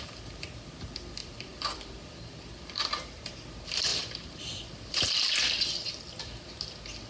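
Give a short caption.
Young parrot bathing in a shallow glass bowl of water, splashing with its wings in a few short bursts.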